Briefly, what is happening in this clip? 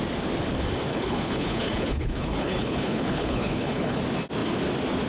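Strong wind of about 25 mph rushing through trees and hitting the microphone as a steady loud rush, with a few faint high tones now and then.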